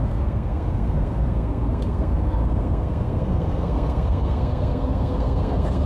Sint-Jans-Molenbeek, Belgium - Verheydenstr walk1 close siren, trains
Start of a walk along exploring the Verheyden street to Jacque Brel station soundscape. In this place I'm leaning against a wall with the sounds of the Weststation mid distance. A close siren (ambulance) passes by and 2 train. A tram faintly tings.
Anderlecht, Belgium